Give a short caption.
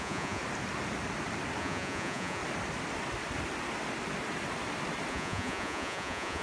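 Sheep River rushing steadily over stones and rapids.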